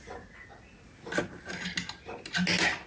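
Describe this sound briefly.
Small clicks and taps from handling a pocket watch movement and steel tweezers.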